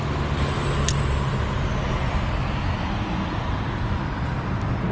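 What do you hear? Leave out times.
Steady road-traffic noise from vehicles crossing a highway bridge overhead: a constant rumble and tyre hiss with a low hum underneath.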